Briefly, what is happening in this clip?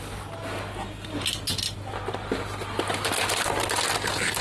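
Unboxing a motherboard: the box's seal is cut and the cardboard lid opened with scattered clicks and scrapes.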